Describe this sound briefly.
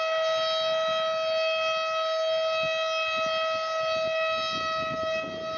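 Federal Signal Thunderbeam 12-port civil defense siren sounding a loud, steady tone that holds one pitch throughout: the steady alert signal.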